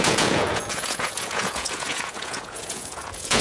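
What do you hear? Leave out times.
Gunfire from a competition shooter.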